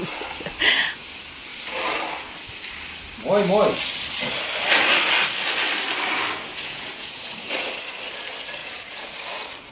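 Water spraying from a garden hose's pistol-grip spray nozzle onto paving stones, a steady hiss.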